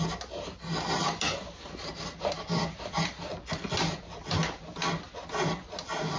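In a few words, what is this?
rasp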